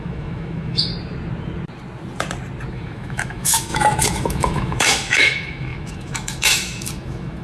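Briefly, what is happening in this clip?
Pull-tab lid of a small metal can of wet cat food being opened: a series of sharp metallic clicks and cracks as the tab is lifted.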